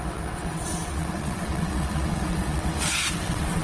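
CSX diesel-electric freight locomotive running past with a steady low engine drone. A short, sharp hiss sounds about three seconds in.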